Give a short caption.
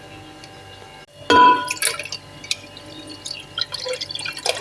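Thick cream pouring and dripping from a carton into a glass bowl, quiet.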